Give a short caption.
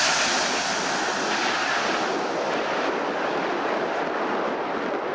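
Boeing 737 Classic's CFM56 turbofans on landing approach: a steady high whine over jet rush. The whine slides down in pitch as the jet passes.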